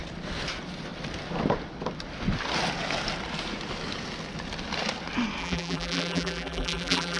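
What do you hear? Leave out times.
Plastic trash bags rustling and crinkling as gloved hands dig through a dumpster, with occasional knocks from handling.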